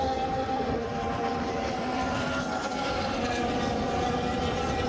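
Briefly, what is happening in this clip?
Formula 1 cars' turbocharged V6 engines running at high revs around the circuit, a loud, steady blend of several engine tones held over a low rumble.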